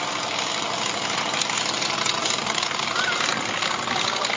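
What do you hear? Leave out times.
Polikarpov Po-2 biplane's five-cylinder radial engine and propeller droning as it passes low overhead and flies away; the engine note shifts in pitch several times.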